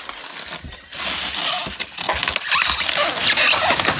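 Plastic cellophane wrapping rustling and crinkling, with cardboard rubbing and a few light knocks, as the wrapped drill head is gripped and pulled about in its box; it grows louder about a second in.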